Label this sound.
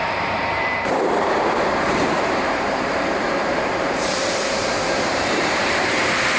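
metro train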